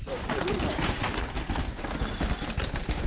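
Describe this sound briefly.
Downhill mountain bike running over a rocky dirt trail: a constant clatter of tyres on rock and roots, with frequent sharp knocks and rattles from the bike over the bumps, and wind rushing on the microphone.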